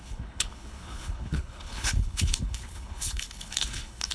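Packs of 1989 Upper Deck baseball cards and the cards themselves being handled: irregular rustling, crinkling and tearing with scattered short clicks.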